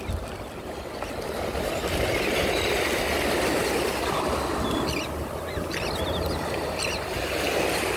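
Ocean surf washing on the shore, swelling and easing, with wind rumbling on the microphone. Faint short seabird calls come from the flock several times between about four and a half and six and a half seconds in.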